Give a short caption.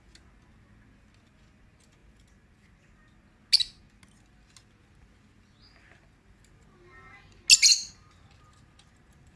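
Rosy-faced lovebirds calling.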